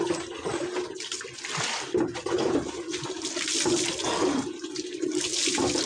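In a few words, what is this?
water splashing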